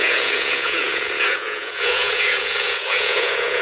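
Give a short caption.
Reecom NOAA weather radio's small speaker playing a NOAA Weather Radio station through steady static, a weak, distant signal that is mostly hiss.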